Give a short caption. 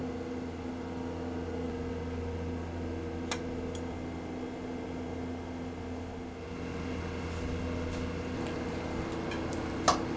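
Steady machine hum with a few sharp clicks.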